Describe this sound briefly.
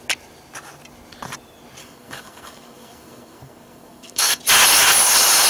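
Aerosol can of brake cleaner spraying onto a magnetic transmission drain plug: a short burst.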